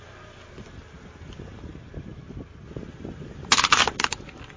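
A car tyre rolls slowly over asphalt with a low rumble and small ticks. About three and a half seconds in comes a quick cluster of loud, sharp plastic cracks as the tyre crushes a hard black plastic cone.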